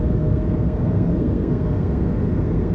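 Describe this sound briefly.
Cabin noise of an Airbus A220 in flight shortly after takeoff: a steady, even roar from its Pratt & Whitney geared turbofan engines and the airflow, with a thin steady whine running through it.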